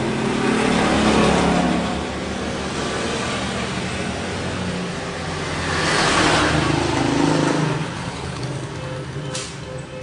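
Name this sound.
road traffic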